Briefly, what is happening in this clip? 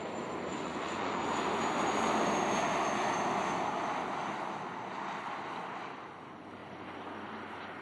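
Wind rushing over the microphone together with the running noise of a moving car.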